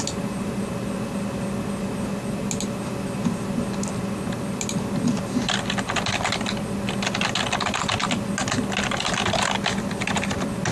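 Typing on a computer keyboard: a few scattered key presses, then a quick run of keystrokes from about five to ten seconds in, ending in one harder press of the Enter key. A low steady hum runs underneath.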